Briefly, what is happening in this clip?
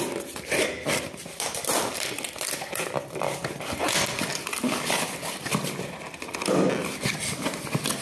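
Hands tearing packing tape and pulling open a cardboard shipping box, with irregular rips, scrapes and crinkling of cardboard and paper.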